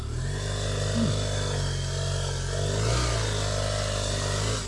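Motorcycle engine revving and held at high revs under heavy load as the loaded bike climbs a steep sandy bank, with a brief dip about three seconds in and a drop in revs near the end.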